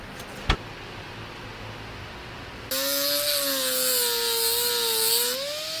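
A single sharp click about half a second in, then an electric angle grinder grinding a small steel clip from about two and a half seconds in: the motor's whine sags and rises as the disc is pressed on and eased off, over the hiss of the disc on steel.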